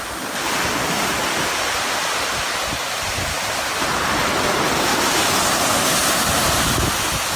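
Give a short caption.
Small ocean waves breaking and washing up a sandy shore, with wind buffeting the microphone in gusts.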